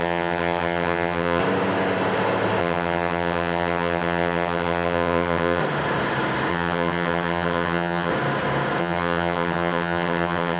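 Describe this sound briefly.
Hitachi KMC 520 BTV high-reach demolition excavator's engine and hydraulics running steadily.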